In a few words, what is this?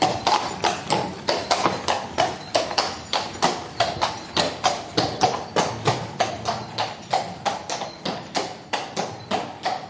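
horse hooves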